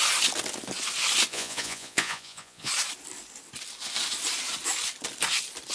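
Polystyrene foam packing peanuts being swept up and gathered by hand on a tabletop, rustling irregularly with a few small knocks.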